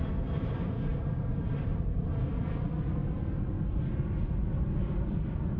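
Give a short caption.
Boeing 737-800's two CFM56-7B26 turbofan engines at takeoff thrust as the jet climbs out and passes overhead: a steady loud roar with a slowly sweeping, phasing quality.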